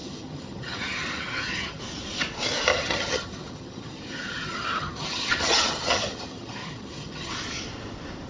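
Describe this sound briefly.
Pencil scratching along a plastic ruler on an MDF board, with the ruler sliding on the board, in three spells of scratching, the last one the loudest.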